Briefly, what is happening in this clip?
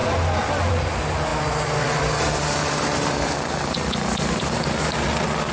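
Military helicopter flying overhead, its rotor beating steadily.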